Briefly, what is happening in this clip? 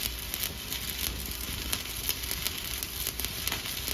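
Stick (SMAW) welding arc on a 7018 electrode, welding a vertical 1-inch steel test coupon.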